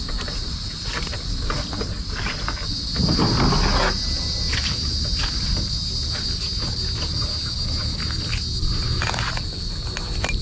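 Insects chirring steadily, a continuous high-pitched drone at two pitches, with scattered small clicks and a short rustle about three and a half seconds in.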